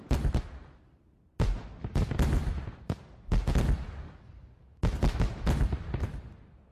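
Fireworks exploding: a string of sharp bangs in clusters of several at a time, each with a low rumbling tail, with short lulls between the clusters.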